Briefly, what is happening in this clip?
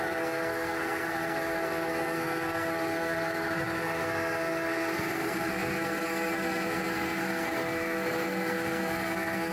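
CNC lathe running.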